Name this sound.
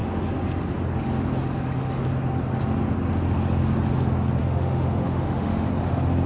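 ship engine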